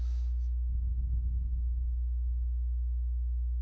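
Steady low electrical hum in the recording, the same few low tones held unchanged throughout, typical of mains interference on the microphone line. A brief soft hiss sits right at the start.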